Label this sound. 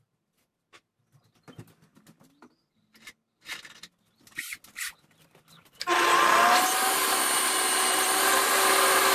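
lathe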